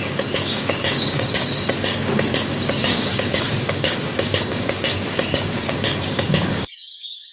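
Bird chirps over a fast, even clicking. About seven seconds in, the clicking and low sound cut off, leaving only the high chirps.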